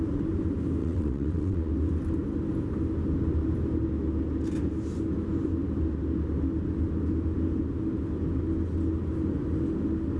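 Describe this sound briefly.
Inside a Metrolink commuter coach rolling slowly into the station: a steady low rumble with a constant hum.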